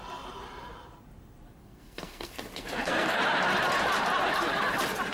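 Studio audience laughing, swelling into a loud wave of laughter about three seconds in.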